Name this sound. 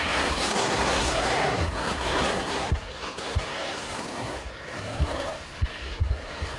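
skis on snow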